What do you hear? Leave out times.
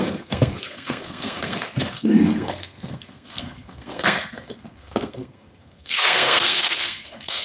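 Clear packing tape pulled off the roll with a screeching rip in several strips.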